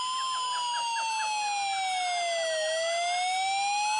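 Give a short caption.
Wildlife ambience of dense chirping calls over a steady high drone.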